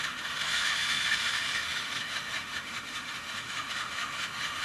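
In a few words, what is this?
model locomotive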